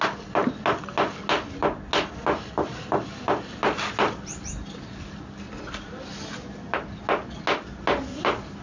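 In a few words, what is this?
knocking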